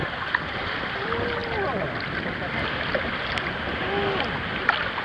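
Sea water sloshing and lapping around a camera held at the surface, with a few sharp splashes and drips on the microphone. Faint voices are heard briefly twice in the background.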